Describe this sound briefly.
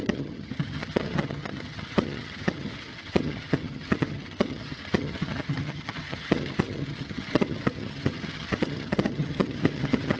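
Fireworks going off in a dense, continuous barrage.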